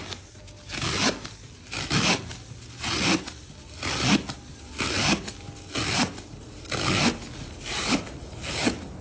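Tatami knife sawing through the straw edge of a tatami mat: rasping strokes about once a second.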